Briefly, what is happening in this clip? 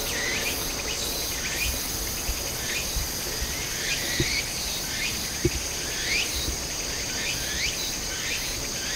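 Outdoor insect chorus: a steady high-pitched drone.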